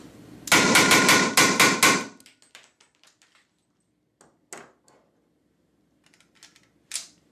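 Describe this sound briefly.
Weihrauch HW94 blank pistol firing SK Schönebeck 9 mm P.A.K. blank cartridges in rapid strings.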